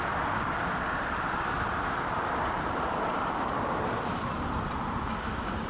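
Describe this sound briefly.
Steady road traffic noise from cars passing on the street alongside a moving bicycle.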